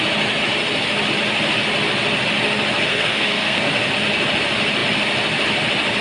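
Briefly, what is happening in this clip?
Cummins 6BT inline-six diesel engine running steadily at constant speed, driving a newly fitted belt over its pulleys with the belt tensioner removed.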